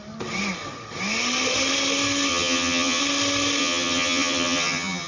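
Countertop blender blending a blueberry, almond-milk and protein-powder smoothie: the motor gives a short pulse, then spins up about a second in, runs at a steady pitch, and winds down with a falling pitch near the end. It is mixing in the chocolate collagen protein powder that has just been added.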